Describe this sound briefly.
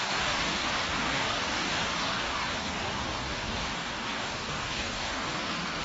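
Small waves washing and splashing against shoreline rocks: a steady rush of water with gentle swells.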